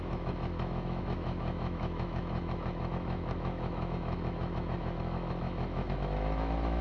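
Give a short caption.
Romet Komar 2352 moped's small two-stroke engine running on a freshly fitted Almot replacement cylinder, idling steadily.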